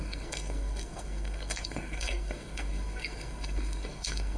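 Close-miked chewing of roti John with its meat filling: wet mouth clicks and smacks coming irregularly, over a low steady hum.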